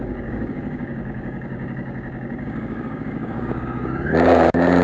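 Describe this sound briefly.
1991 Yamaha FZR1000's inline-four engine idling between several short throttle blips, the revs sweeping up and down.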